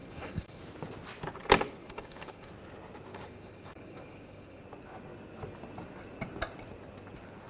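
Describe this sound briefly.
Irregular clicks, taps and rustling of gloved hands fitting a car's underbody panel and starting its fasteners by hand.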